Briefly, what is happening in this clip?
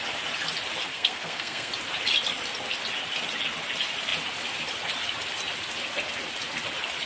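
Steady hiss with dense small crackles from gulgulas deep-frying in hot oil in a kadhai, mixed with heavy rain falling.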